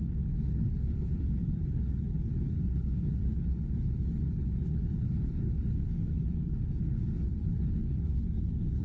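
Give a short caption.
Airbus A330-200's twin turbofan engines at takeoff power with runway rumble, heard from inside the cabin over the wing.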